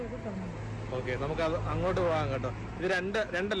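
A man talking over the steady low hum of a motor vehicle's engine, which stops about three seconds in.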